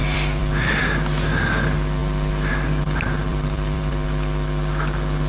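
Typing on a laptop keyboard: a run of quick, light key clicks starting about halfway through, over a steady electrical hum.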